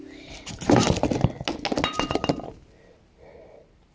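A quick run of light clicks and taps from small objects being handled, with a brief squeak a little past the middle.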